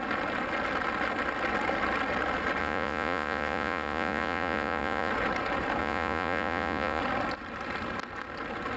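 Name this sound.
engine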